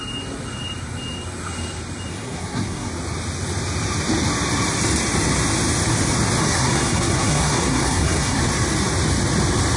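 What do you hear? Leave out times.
Sydney Trains double-deck electric train running past the platform.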